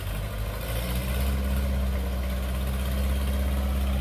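Long-tail boat engine idling steadily, its hum picking up a little about a second in and then holding even.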